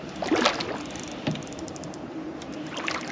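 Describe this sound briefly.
Water and boat sounds while a hooked fish is fought on a spinning rod from a small skiff: a steady low hum with a few brief sharper sounds.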